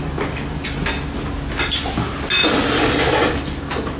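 Noodle soup being slurped: a sudden sucking hiss about two and a half seconds in that lasts about a second, with a few light clicks of a spoon and chopsticks against bowls before it.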